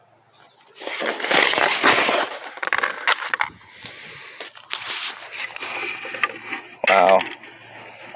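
A pellet-shot cardboard target being handled: cardboard crinkling and tearing, loudest in a dense crackly stretch from about a half to three seconds in, with lighter rustling after.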